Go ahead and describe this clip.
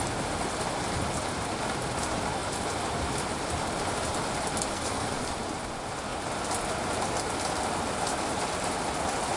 Morning Medium Storm - Atmosphere With Thunders
Recorded with:
Rode NTG3
Tascam DR40X